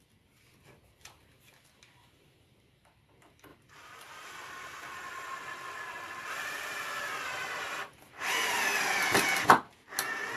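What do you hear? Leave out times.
Cordless drill-driver driving a screw into a wooden workbench leg.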